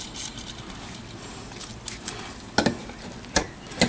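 Brass clock movement plates clinking and knocking as they are handled and set down on a wooden board: a few light, separate clicks, most of them in the second half.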